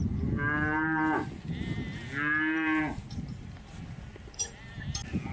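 Cattle mooing: three drawn-out moos, each under a second long, the third still sounding at the end.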